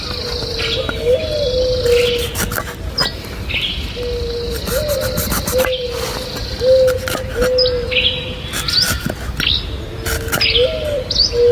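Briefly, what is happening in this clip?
Forest birds chirping, with a repeated lower call, over the handling of lemongrass stalks and sharp cleaver chops on a wooden chopping board.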